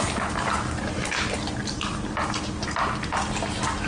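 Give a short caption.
Siberian husky working a plastic rotating treat-puzzle toy with its nose and tongue: scattered clicks and scrapes of the plastic layers, with sniffing and chewing of a treat.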